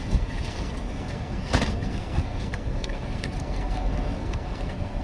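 Steady low rumble inside a vehicle, with a few sharp taps near the start and one just under one and a half seconds in.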